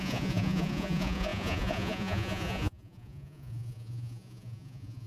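A motor running steadily, loud with a low hum, cut off abruptly about two and a half seconds in, leaving only a faint low hum.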